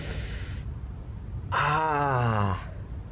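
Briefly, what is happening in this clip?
A young man crying out in pain from a hurt knee: two loud wails, each falling in pitch, with sharp breaths hissed through clenched teeth before each.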